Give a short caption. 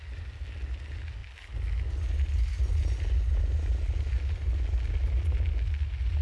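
Wind buffeting a handheld recorder's microphone as a bicycle rides along.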